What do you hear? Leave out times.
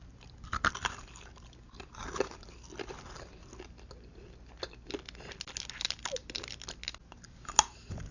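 Close-miked biting, crunching and chewing of edible fake-nail decorations, with sharp crunches coming at irregular intervals throughout.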